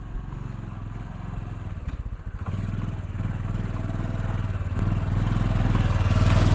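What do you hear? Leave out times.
Small motorcycle engine running on a dirt track, heard in several cut clips.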